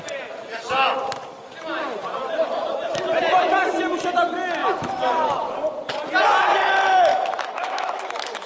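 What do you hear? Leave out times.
Footballers shouting and calling to each other during play.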